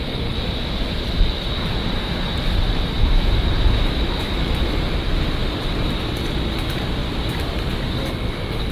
Lane, Sec., Xinyi Rd., Da-an District - Walking on the road
Walking on the road, soundwalk